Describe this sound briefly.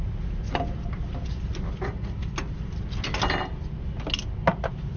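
Occasional light clinks and taps of hand tools at work on a forklift's brake master cylinder, over a steady low rumble.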